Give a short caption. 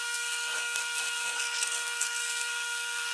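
A steady hum with several overtones.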